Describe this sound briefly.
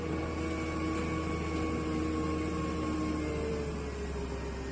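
Wheel loader's diesel engine running under load.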